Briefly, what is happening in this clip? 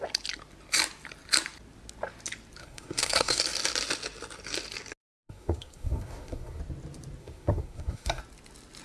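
Close-miked eating sounds in several short clips separated by brief silences: crunchy biting and chewing of breaded fried chicken drumsticks and raw green onion.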